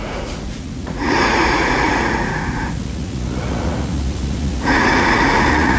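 A woman taking slow, deep breaths close to the microphone while holding a yoga stretch: one long breath about a second in and another near the end.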